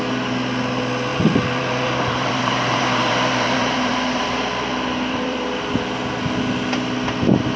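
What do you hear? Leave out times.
Yanmar ViO20-3 mini excavator's diesel engine running steadily while the machine travels on its tracks and works its boom.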